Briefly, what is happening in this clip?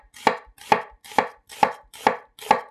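Chef's knife on a wooden cutting board working an onion. First comes crackling and rustling of the dry, papery onion skin as the onion is halved and peeled, with scattered knife clicks.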